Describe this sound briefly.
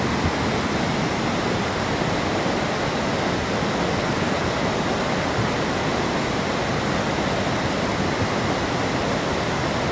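A river in full flood, swollen with muddy floodwater, rushing past close by: a loud, steady, unbroken rush of fast-moving water.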